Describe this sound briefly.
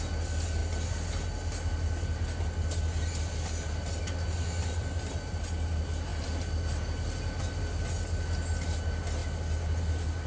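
Freight train boxcars rolling past at close range: a steady low rumble of steel wheels on rail with a clickety-clack over the rail joints, and a steady high-pitched wheel squeal running underneath.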